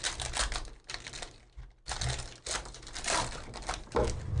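Foil wrapper of a Panini Donruss basketball card pack being torn open and crinkled by hand. The crackling comes in bursts, with brief pauses about one and two seconds in.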